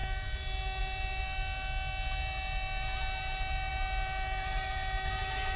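Steady alarm siren tone, several pitches held together without rising or falling, over a heavy low rumble. Faint wavering tones join in about halfway through.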